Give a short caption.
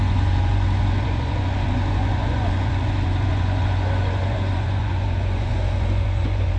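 Diesel engines of a Farmtrac tractor idling and a Cat E70B mini excavator running, together a steady low drone.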